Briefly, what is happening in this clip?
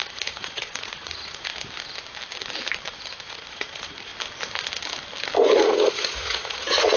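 Fried rice being stirred with a metal spatula in a metal pot over a wood fire.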